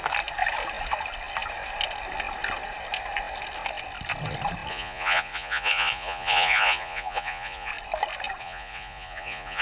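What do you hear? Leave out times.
Water gurgling and bubbling around an underwater camera while snorkeling.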